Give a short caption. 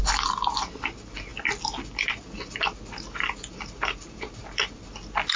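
Close-miked eating: wet chewing, biting and soft crunches of French fries and burger, with many small mouth clicks.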